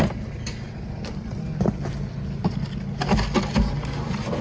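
Footsteps of a person in boots walking over a rough dirt floor: irregular scuffs and knocks, a sharp knock just at the start and a quick cluster a little past three seconds in, over a faint low hum.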